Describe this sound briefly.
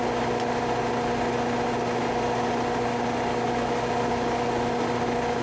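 Steady machine hum: an unchanging low drone with several fixed pitches, running without a break.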